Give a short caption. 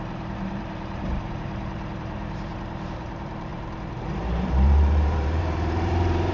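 The M1070 HET tractor's Detroit Diesel 8V92 two-stroke V8 diesel running steadily at low revs.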